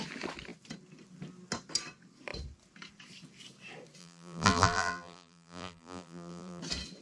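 Metal tent-frame poles clinking and knocking while a heavy canvas wall tent is taken down, with scattered irregular clatter. A short, loud pitched sound rings out about four and a half seconds in.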